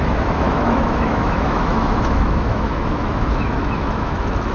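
Busy street ambience: a steady wash of road traffic noise with people's voices mixed in.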